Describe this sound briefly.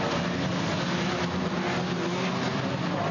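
Several banger-racing cars' engines revving hard as they race round the oval, a loud continuous engine din whose pitch rises and falls as the cars accelerate and lift off.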